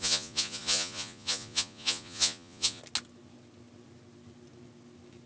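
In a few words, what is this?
flint knapping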